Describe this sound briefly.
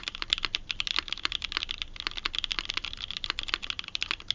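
Continuous typing on a Keycult No.1/65 mechanical keyboard in black brass with a polycarbonate half plate, GMK keycaps and lubed Black Cherry Pie frankenswitches (Cherry top, Cream stem, Alpaca bottom, 55 g springs): a dense, steady stream of keystrokes with no pauses.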